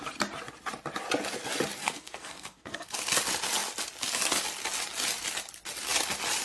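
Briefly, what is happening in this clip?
Clear plastic bag crinkling and rustling as it is handled and unfolded, with cardboard packaging being opened.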